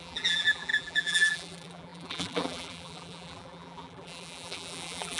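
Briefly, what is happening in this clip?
BMX bike riding through a concrete skate park bowl, its tyres rolling on the concrete with a steady rumble.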